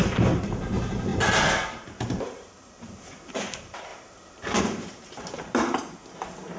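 Irregular knocks, clinks and a brief rustle of hard objects and cables being handled and set down, with quieter gaps between.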